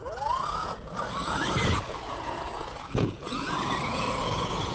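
Traxxas XRT RC truck's 12S, 800 kV brushless motor and steel drivetrain whining as it accelerates, the pitch rising twice. A thump about one and a half seconds in and a sharp knock about a second later.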